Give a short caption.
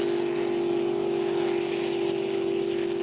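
Racing boat engines at full throttle.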